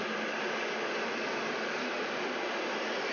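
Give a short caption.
A locomotive-hauled passenger train of silver coaches passes close by on the near track.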